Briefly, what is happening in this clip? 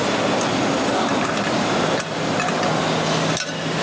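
Stainless-steel parts of a small laboratory granulator (the perforated sieve drum and a steel rod) clinking and knocking as they are handled. There are a few separate sharp metallic clicks.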